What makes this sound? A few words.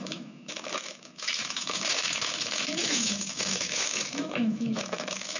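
foil wrapper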